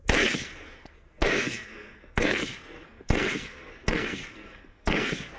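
Six handgun shots fired at a steady pace, about one a second, each a sharp crack with a short ringing tail.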